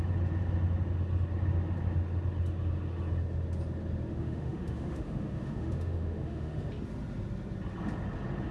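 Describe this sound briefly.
Inside a moving city bus: the engine's steady low drone and road rumble, the engine note dropping away and coming back several times as the bus slows and pulls away again.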